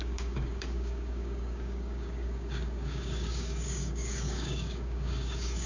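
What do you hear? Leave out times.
Pocketknife's 1095 carbon-steel blade being ground on a Shapton Glass whetstone: a few light clicks as the blade is set down.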